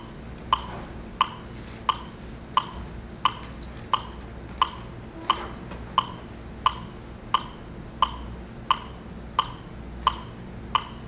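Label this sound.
percussion tick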